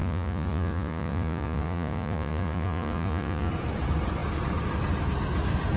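Steady low rumble of a vehicle engine idling.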